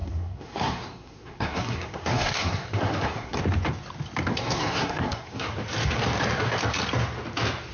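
Irregular knocks, clicks and rustling of plastic toys being handled and put away, with a sharper knock at the start and several more scattered through.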